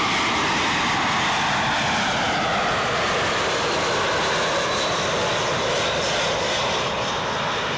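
Airbus A320 airliner's jet engines on landing approach, passing close overhead: a loud rushing roar with whines that slide down in pitch as it goes by, easing slightly near the end.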